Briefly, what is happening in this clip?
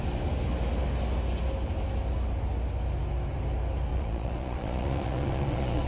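Loram RG-404 rail grinder train running steadily: a constant low diesel drone under a broad rushing noise.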